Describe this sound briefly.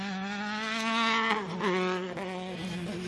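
Single-seater race car engine revving through a slalom.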